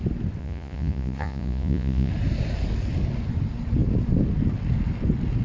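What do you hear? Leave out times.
Wind buffeting the microphone of a camera on a moving bicycle.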